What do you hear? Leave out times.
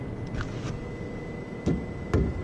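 Hammer driving nails into wooden formwork boards.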